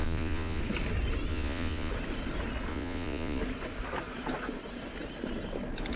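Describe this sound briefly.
Mountain bike riding fast down a dirt forest singletrack: a steady rumble of wind and tyres on the trail.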